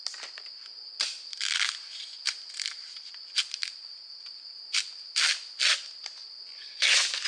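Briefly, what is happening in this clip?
Irregular crunching and crackling of dry material, in about a dozen separate bursts, over a steady high-pitched insect drone.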